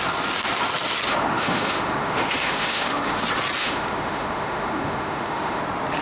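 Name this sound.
plastic wrap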